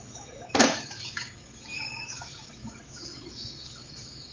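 A sharp metallic click about a second in, then a few faint clinks and handling noises: small metal parts or tools being handled around an open engine.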